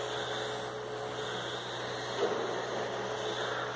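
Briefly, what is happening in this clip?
Electric radio-controlled racing cars running on an indoor carpet track.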